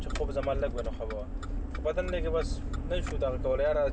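A man's voice over the steady low rumble of a car being driven, heard from inside the cabin.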